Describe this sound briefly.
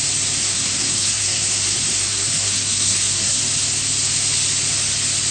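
Pork loin slices and garlic sizzling steadily in olive oil in two frying pans, with a steady low hum underneath.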